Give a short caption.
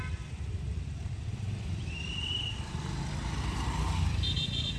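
Motorcycle and scooter engines running close by in roadside traffic, a rumble that swells as a motorcycle pulls past.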